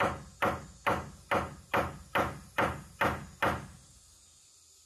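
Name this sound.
tool blows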